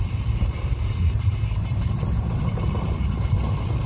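Hose-end sprayer spraying a steady hissing jet of water mixed with worm compost tea, which it draws up from a bucket by suction, over a low steady rumble.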